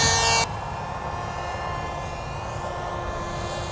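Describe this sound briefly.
Small electric RC flying wing's motor and propeller whining at high throttle.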